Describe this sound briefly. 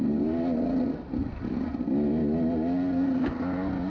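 KTM 300 XC two-stroke dirt bike engine revving up and down through the throttle as the bike rides over a rocky trail, dipping briefly several times.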